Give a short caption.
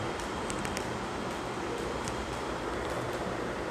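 Steady room background noise, a constant hum and hiss.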